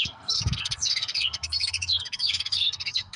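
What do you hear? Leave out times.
Finches and other small songbirds chattering: a dense, continuous run of quick high chirps and twitters.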